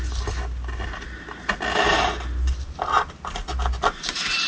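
Pencil tracing lightly around a paper template on patterned paper: a series of short, faint scratchy strokes.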